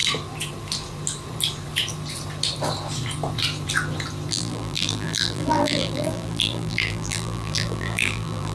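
Close-up eating sounds of a child chewing rice and chicken curry eaten by hand: irregular wet mouth clicks and smacks, a few a second, over a low steady hum.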